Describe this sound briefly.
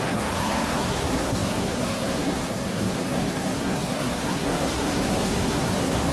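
Rough sea surf breaking and washing up a pebble beach, a steady rushing noise.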